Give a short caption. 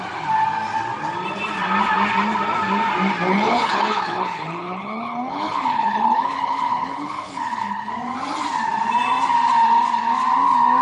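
A car engine revving hard up and down.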